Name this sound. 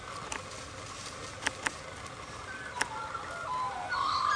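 bird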